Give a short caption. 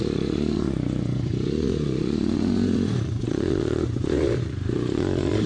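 SSR 170TX pit bike's single-cylinder four-stroke engine revving up and down under riding, the throttle cut and reopened several times.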